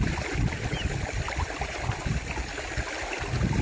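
Flowing river water with an uneven low rumbling underneath.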